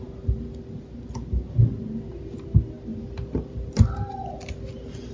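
Purple putty being poked and pressed with a finger against a hard surface, giving a scatter of faint, irregular small clicks, the loudest about three and a half seconds in, over a faint steady hum.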